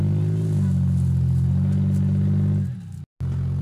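Rock-crawler buggy's engine running hard under throttle as it climbs a rock ledge, its pitch rising and easing slightly. Near the end the sound dips, cuts out briefly, then comes back.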